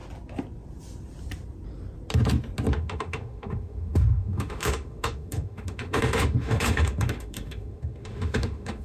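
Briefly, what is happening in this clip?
Combination dial lock on a bedside locker being set: clusters of rapid plastic clicks as the number wheels are rolled, with a few heavier knocks from the lock knob or locker door.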